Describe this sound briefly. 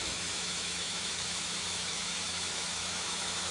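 Automatic car wash running: a steady hissing rush of its jets with a low steady hum beneath.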